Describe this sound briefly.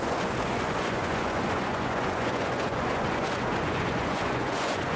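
Turbine engine of a large RC sport jet running, a steady loud rushing roar mixed with wind buffeting the microphone.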